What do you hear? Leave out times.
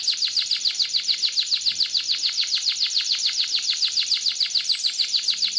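Domestic canary singing a long, very fast rolling trill.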